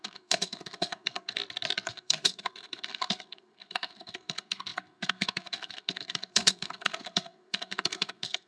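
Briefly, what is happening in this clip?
Computer keyboard typed on rapidly: a dense stream of key clicks with a few brief pauses.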